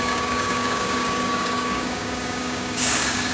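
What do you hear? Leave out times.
Horizontal hydraulic baler running: a steady mechanical hum from its hydraulic pump and motor.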